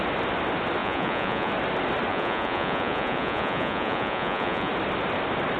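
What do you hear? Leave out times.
Loud, steady rush of floodwater, an unbroken even wash of noise with no distinct splashes or knocks.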